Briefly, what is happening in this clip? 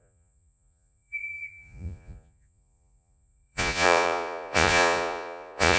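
A shot timer gives one short start beep.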